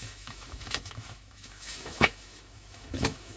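Hands moving a paper magazine and small packaged parts about on a tabletop: scattered rustling and light knocks, the loudest a sharp knock about one and a half seconds in.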